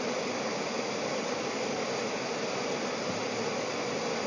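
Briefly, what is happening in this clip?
Tesla Model S air conditioning running at full power.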